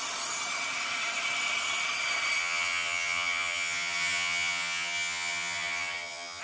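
Electric motors of a Huina radio-controlled toy excavator whining steadily as it drives on its tracks and works its arm in the mud, the whine dropping briefly about six and a half seconds in.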